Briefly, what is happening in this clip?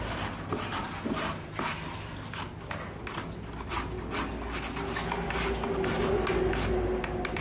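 A carrot being julienned on a plastic mandoline grater.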